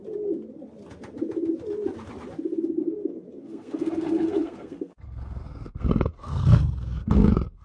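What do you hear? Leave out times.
A run of animal calls.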